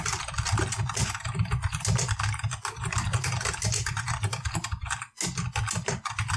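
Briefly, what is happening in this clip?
Typing on a computer keyboard in quick runs of keystrokes, broken by short pauses.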